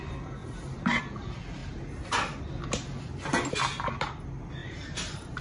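Stainless-steel hand press and idli plate clinking and knocking, metal on metal, as rice-flour dough is pressed out into noodles: about eight sharp, irregular knocks and clinks.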